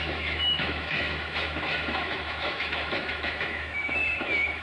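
Diesel multiple unit pulling away through the station, its wheels clicking irregularly over rail joints and points above a steady low hum. A brief high chirp comes about three and a half seconds in.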